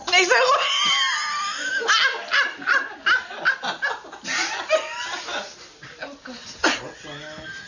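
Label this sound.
laughter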